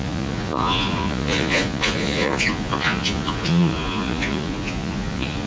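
Boiled crawfish being peeled by hand: a scatter of small shell cracks and clicks with wet, sticky squishes, busiest and loudest about one and a half seconds in, with one more sharp crack near the end.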